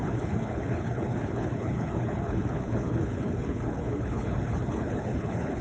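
Wascomat commercial front-load washing machine running steadily as its main wash begins, water flowing in through the detergent dispenser, with a constant low machine hum.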